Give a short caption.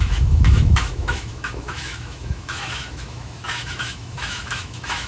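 Spoon stirring rice and liquid in a metal canteen cup, a quick run of short scrapes and clicks against the cup.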